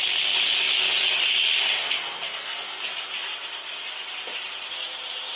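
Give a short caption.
Steam-driven 1880s Gaar Scott circular sawmill finishing a cut through an ash log.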